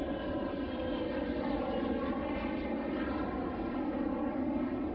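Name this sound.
engine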